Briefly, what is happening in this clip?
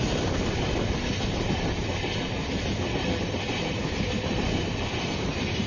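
Indian Railways express coaches rolling past with a steady rattle and clatter of wheels on the rails.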